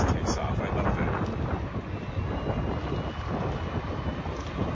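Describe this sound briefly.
Wind buffeting the microphone and road rumble while riding an electric gravel bike on pavement, with a few faint clicks. The bike's motor is quiet enough not to be heard.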